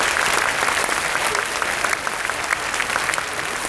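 A large stadium crowd applauding, with single sharp claps standing out close by. The applause eases slightly toward the end.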